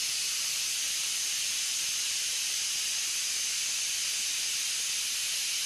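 Aluminium stovetop pressure cooker whistling: a loud, steady hiss of steam escaping past the weight valve, the sign that the cooker has reached full pressure, with the whistles counted to time the cooking. It starts and cuts off suddenly.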